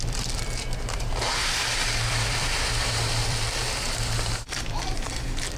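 Bird seed pouring from a gravity-bin dispenser into a plastic bag. The bag crinkles at first, then the falling seed makes a steady hiss from about one and a half seconds in, which stops sharply near the end.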